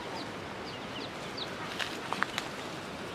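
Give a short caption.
Steady outdoor hiss with a few sharp knocks of wooden poles being handled and tied into a shelter frame.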